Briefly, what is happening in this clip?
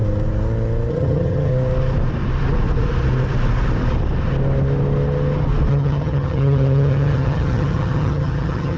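Nissan Note Nismo S's 1.6-litre four-cylinder engine heard through a Nismo titanium aftermarket muffler while driving, with a light, high-pitched exhaust note. The revs climb steadily.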